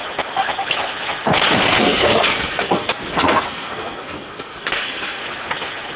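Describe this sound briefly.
Ice hockey play close to the glass: skates scraping and sticks clacking.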